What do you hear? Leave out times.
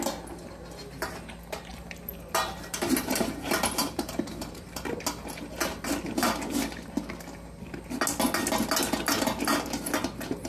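A red-nose pit bull eating whole raw fish from a stainless steel bowl: wet crunching and chewing, with the steel bowl and the dog's chain collar clinking and clattering. It comes in bursts with short lulls.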